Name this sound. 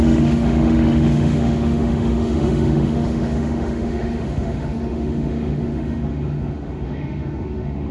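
locomotive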